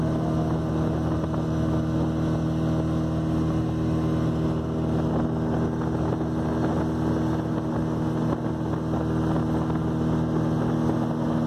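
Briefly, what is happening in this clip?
Speedboat engine running steadily under way, with water and wind rushing past.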